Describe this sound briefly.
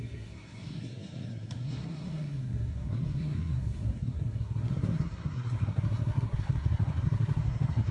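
Off-road buggy's Yamaha TRX850 parallel-twin motorcycle engine revving up and down as it drives across grass.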